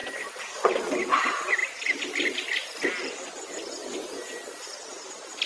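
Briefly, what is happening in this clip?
Birds and insects.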